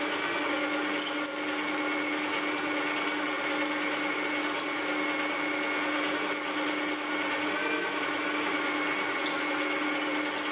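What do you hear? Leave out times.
Electric meat grinder running steadily while grinding meat, its motor giving a constant hum with a higher whine over it and faint scattered clicks as the auger forces the meat through the cutting plate.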